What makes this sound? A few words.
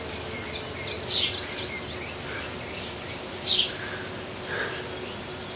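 footsteps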